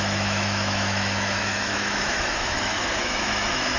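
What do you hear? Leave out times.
Backpack motorized mist blower (sprayer) with its small two-stroke engine running steadily, with the rush of its air blast as it sprays.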